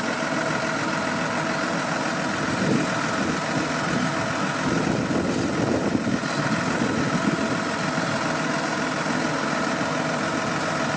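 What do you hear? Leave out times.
John Deere 6215R tractor's diesel engine running steadily, with a steady high whine over the engine note.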